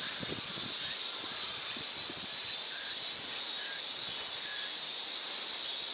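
Steady, high-pitched buzzing of a summer insect chorus.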